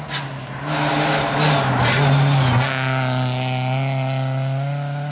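Rally car passing at speed on a snow-covered stage, engine running hard. It is loudest about a half to two and a half seconds in, with a rushing hiss and a few sharp cracks, then a steady engine note fades slowly as the car pulls away.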